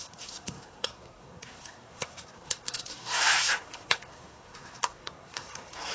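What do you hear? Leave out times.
Handling sounds of a metal binder clip and coin battery on a paper circuit: scattered small clicks and taps.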